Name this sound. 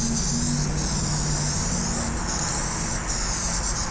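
spray can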